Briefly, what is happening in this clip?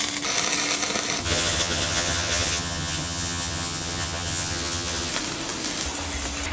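Stick (arc) welding a steel disc onto a steel pipe.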